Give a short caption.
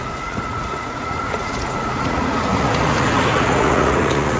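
A minivan drives past.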